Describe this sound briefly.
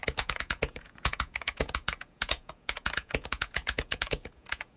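Continuous typing on a modded LK67 mechanical keyboard with a steel plate, Akko CS White switches and SA-profile PBT keycaps: rapid key presses with a few brief pauses.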